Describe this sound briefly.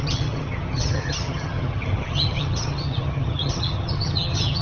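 Small backyard songbirds chirping and twittering, many short overlapping chirps with no break, over a steady low background rumble.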